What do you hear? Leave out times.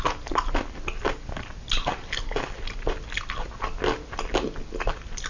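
Close-miked chewing of a mouthful of curry rice with seokbakji (chunky radish kimchi), the radish giving many crisp, irregular crunches.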